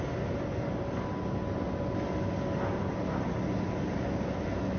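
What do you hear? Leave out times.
Niederfinow ship lift machinery running while a riveted steel counterweight block travels in its shaft: a continuous mechanical rumble with a steady hum and a higher whine, and a few faint clicks.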